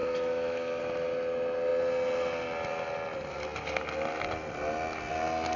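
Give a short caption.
Radio-controlled model airplane's engine and propeller droning steadily while it tows a long flag.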